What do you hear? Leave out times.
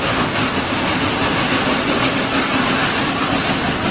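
Open-sided passenger car of a steam train rolling along the track, heard from aboard: a steady rumble and rattle of wheels on rail and the car's body.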